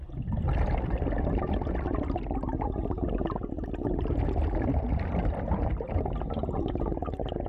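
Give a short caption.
A scuba diver's exhaled bubbles from the regulator, heard underwater, rushing and gurgling past the microphone.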